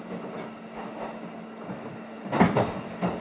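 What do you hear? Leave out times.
An electric train running, heard from inside the carriage.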